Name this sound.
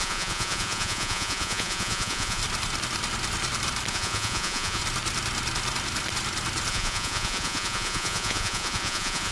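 machine drone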